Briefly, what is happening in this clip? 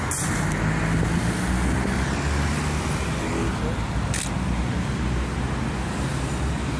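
Road traffic passing on a busy highway.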